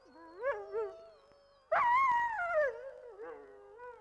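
A pet dog howling, joining the overlapping, wavering howls of wolves. A loud howl comes in suddenly about one and a half seconds in and slowly falls in pitch.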